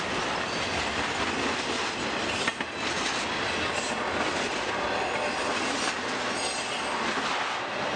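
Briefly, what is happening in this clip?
Horn of a GE Dash 9 diesel locomotive sounding for a grade crossing.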